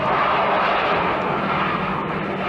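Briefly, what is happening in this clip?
Steady engine noise from a twin-engine turboprop aircraft on the runway.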